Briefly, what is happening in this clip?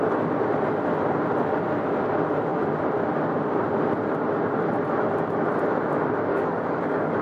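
Steady road and engine noise heard inside a moving car's cabin, an even rumbling hiss.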